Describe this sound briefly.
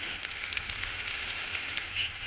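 Snowboard sliding and carving down packed snow.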